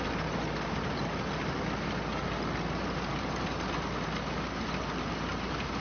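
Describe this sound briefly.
Steady drone of an engine running, with a thin, steady whine above a low rumble.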